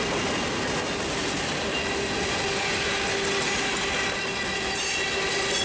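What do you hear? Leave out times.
Norfolk Southern freight train's cars rolling steadily past at a grade crossing, wheels clattering over the rails.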